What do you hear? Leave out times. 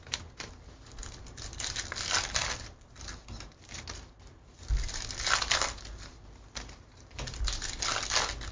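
Foil wrappers of Bowman University Chrome basketball hobby packs being torn open and crinkled by hand, in about four short bursts of rustling.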